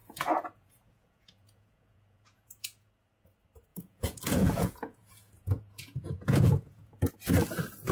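Cardboard shipping box being cut open with a knife and its flaps pulled back: scraping and rustling of cardboard, with one sharp knock about six and a half seconds in. The first few seconds are nearly quiet.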